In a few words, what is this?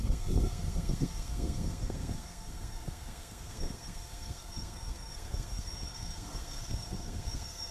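drone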